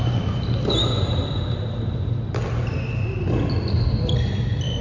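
Badminton rally: rackets striking the shuttlecock in several sharp hits, the loudest about a second in, with short high squeaks of court shoes on the wooden floor between them.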